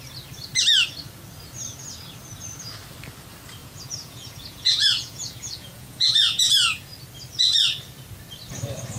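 Birds calling from the trees: several loud, high calls that fall quickly in pitch, coming singly and in short groups, with fainter chirps between them.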